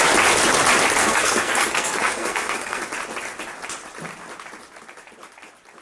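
Audience applauding, loudest at the start and dying away over about five seconds to silence.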